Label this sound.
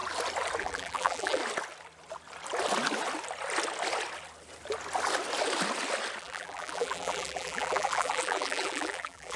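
water lapping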